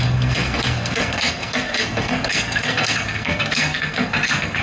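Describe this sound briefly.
Shop press being worked as its threaded ram is lowered toward a wheel hub, ready to press the hub out of a Toyota Hilux front wheel bearing.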